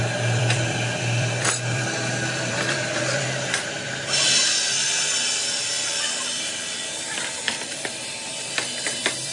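Stone-cutting machinery running with a steady low hum, with scattered knocks and clanks as cut granite slabs are handled on a hand trolley. About four seconds in, a loud hiss starts and runs for several seconds before dropping away near the end.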